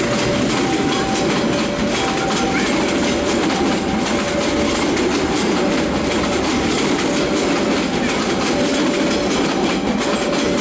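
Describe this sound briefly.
A diesel locomotive and its passenger coaches passing.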